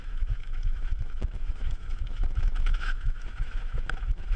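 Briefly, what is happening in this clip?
Mountain bike riding fast down a rough forest dirt trail: heavy wind rumble on the camera microphone over steady tyre noise, with sharp knocks and rattles now and then as the bike hits stones and roots.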